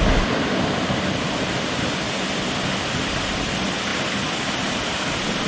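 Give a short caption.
Waterfall plunging into a rock pool: a steady rush of falling water.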